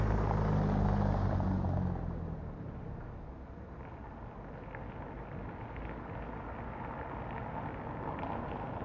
Berlin: Vermessungspunkt Friedel- / Pflügerstraße - Klangvermessung Kreuzkölln ::: 22.02.2013 ::: 02:54